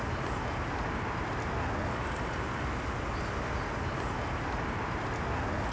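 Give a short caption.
Street ambience: a steady rumble of road traffic.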